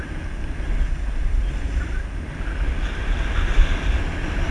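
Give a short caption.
Wind buffeting the microphone of an action camera carried downhill on a ski run, a deep rumble over the hiss of sliding on packed snow.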